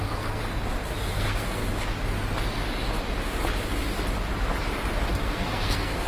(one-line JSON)
{"title": "Ascolto il tuo cuore, città. I listen to your heart, city. Chapter XIII - Postal office and shopping in the time of COVID19 Soundwalk", "date": "2020-03-18 10:45:00", "description": "Wednesday March 18 2020. Walking to Postal Office and shopping, San Salvario district, Turin, eight day of emergency disposition due to the epidemic of COVID19.\nStart at 10:45 a.m. end at 11:20 a.m. duration of recording 35'03''\nThe entire path is associated with a synchronized GPS track recorded in the (kml, gpx, kmz) files downloadable here:", "latitude": "45.06", "longitude": "7.68", "altitude": "243", "timezone": "Europe/Rome"}